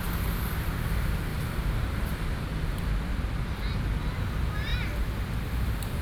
南昌公園, Taipei City - in the Park
in the Park, Child, Children's play area, Traffic sound